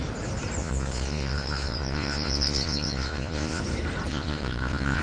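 Outdoor ambience: birds chirping, with a run of high chirps in the first half, over a low steady rumble.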